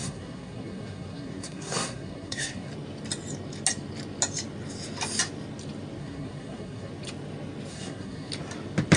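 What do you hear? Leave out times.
Close-up eating sounds: a fork clinking and scraping on a plate, with bursts of noodles being slurped and chewed.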